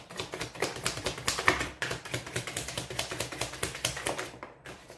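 A deck of tarot cards being shuffled by hand, a rapid run of quick clicks and flicks as the cards slap against each other, stopping near the end.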